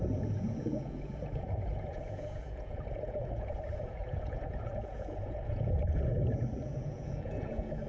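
Underwater rumble and gurgling of a scuba diver's exhaled regulator bubbles, heard by an underwater camera. There are two louder swells of bubbling, one at the start and one about five and a half seconds in.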